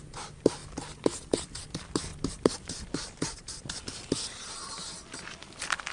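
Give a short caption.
Knocks and scrapes of food preparation: a few scattered sharp knocks.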